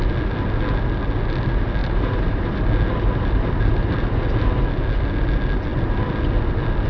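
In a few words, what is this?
car interior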